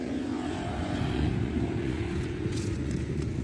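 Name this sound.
vehicle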